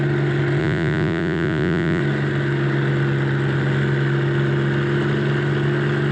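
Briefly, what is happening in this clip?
Farmall 560 tractor engine pulling a weight-transfer sled under full load at steady revs.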